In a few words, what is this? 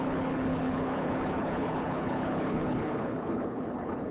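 race car engine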